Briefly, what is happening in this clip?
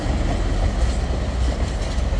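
Diesel locomotives passing at close range under power, their engines running with a heavy low rumble.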